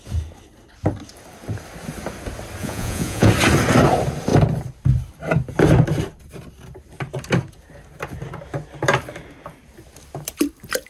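Fishing gear being handled and set down: irregular knocks, thumps and rustling, with the sharpest knock about three seconds in.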